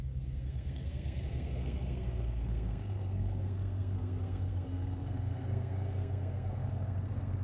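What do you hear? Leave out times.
Cammed V8 engine of a 1972 Dodge Challenger running loud, a steady heavy rumble.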